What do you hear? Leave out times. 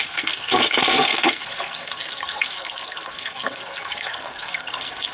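Flush toilet flushing.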